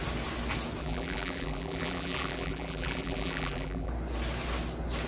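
Wired ribbon and deco mesh rustling as hands thread and tuck the ribbon through a mesh swag, louder briefly near the end.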